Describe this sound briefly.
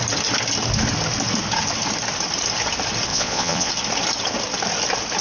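Steady rain falling in a night thunderstorm, a hiss with many small ticks of drops, heard through an open window.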